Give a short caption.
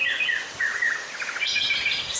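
Birds chirping and calling.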